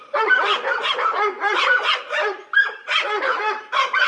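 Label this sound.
dog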